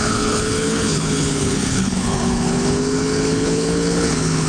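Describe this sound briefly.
Triumph Daytona 675's three-cylinder engine revving up and down as the bike accelerates and slows through a series of bends.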